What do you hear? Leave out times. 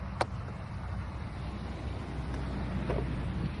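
Steady low rumble of wind on the microphone outdoors.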